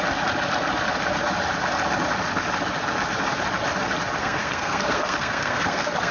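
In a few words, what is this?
fountain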